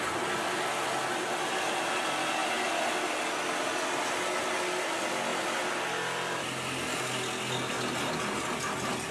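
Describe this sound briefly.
Compact cordless reciprocating saw running and cutting through the sheet-metal edge of a car trunk hatch.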